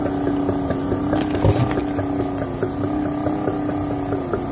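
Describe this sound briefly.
Homemade CD-disk air washer running: its small 12 V gear motor and fan hum steadily while the disk stack turns through the water reservoir, with a rapid patter of small water plinks and drips.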